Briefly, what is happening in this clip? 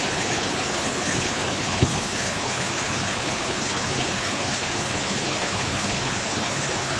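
Steady, unchanging rushing noise of running water.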